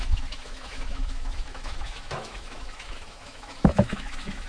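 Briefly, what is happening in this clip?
Water draining from a camp sink basin down a flexible drain hose into a plastic bucket.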